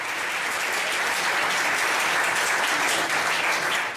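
Audience applauding, swelling over the first second and dying away near the end.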